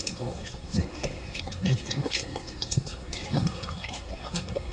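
Yorkshire terrier chewing a treat: faint, irregular crunches and clicks of its teeth on the chew.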